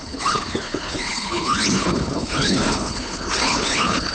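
Electric RC cars' brushless motors whining, sweeping sharply up in pitch several times as they accelerate. A steady high whine from the Bigfoot Customs cooling fans runs underneath.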